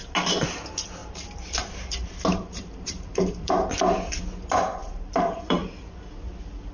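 Wooden spoon knocking and scraping against the sides of an aluminium pressure cooker while stirring minced meat: a string of uneven sharp taps, which stops about a second before the end.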